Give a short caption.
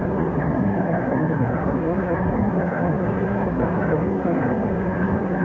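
Steady mechanical drone, engine-like, with a faint steady tone.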